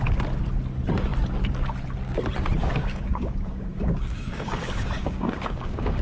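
Small waves lapping and slapping irregularly against a kayak hull, with wind rumbling on the microphone. A steady low hum runs underneath.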